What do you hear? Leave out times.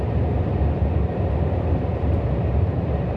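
KTX high-speed train running at speed, heard from inside the passenger car: a steady low rumble with a faint high whine, and a couple of light clicks.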